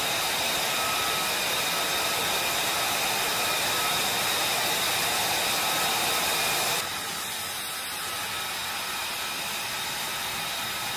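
Single Pratt & Whitney F135 turbofan of an F-35B Lightning II running on the ground: a steady rushing noise with several high, steady whining tones. It becomes quieter about six and a half seconds in.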